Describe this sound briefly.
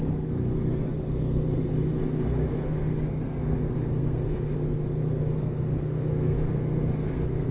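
Aprilia Tuono V4 engine with an SC Project SC1-R slip-on exhaust running at fairly steady revs while cruising, its pitch holding nearly level, with wind rushing over the microphone.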